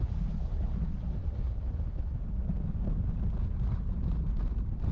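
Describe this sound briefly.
Wind buffeting a vehicle-mounted camera's microphone over steady engine and tyre noise from a vehicle driving along a rough gravel and rock track.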